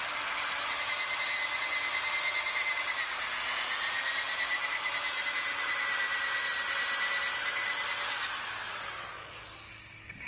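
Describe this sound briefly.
Power drill spinning an abrasive brush disc against wet glass pool tile, scrubbing off calcium deposits.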